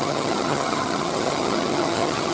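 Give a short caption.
GBRf Class 66 diesel-electric locomotive approaching and passing at speed.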